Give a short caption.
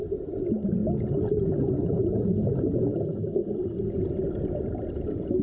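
Underwater sound picked up by an action camera in its waterproof housing during a scuba dive: a steady, muffled rumble with bubbling and wavering low tones from the water and the divers' breathing.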